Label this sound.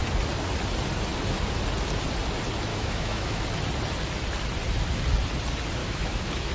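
rain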